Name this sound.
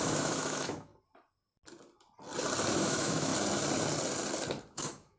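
sewing machine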